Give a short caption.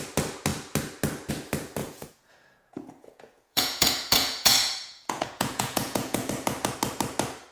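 Claw hammer tapping a pry bar hooked over the edge of a luxury vinyl plank, knocking the last plank against the wall into its click-lock joint.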